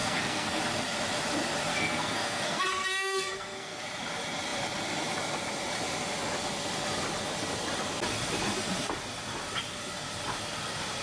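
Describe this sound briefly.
1945 Stephenson 0-6-0 steam locomotive hissing steam as it moves slowly while shunting.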